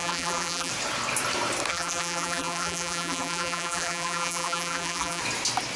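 Flood coolant from a Tormach PCNC 1100 mill's coolant system spraying and splashing inside the machine's enclosure: a steady watery hiss with scattered small ticks of drops.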